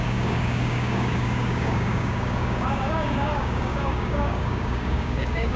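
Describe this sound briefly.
A steady low engine drone.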